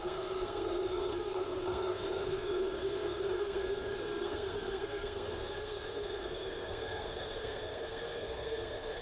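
Water running from a kitchen mixer tap into a white plastic electric kettle, filling it in a steady stream.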